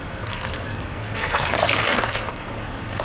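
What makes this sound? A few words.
fish splashing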